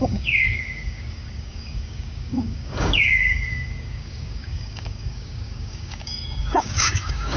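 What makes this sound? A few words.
animal call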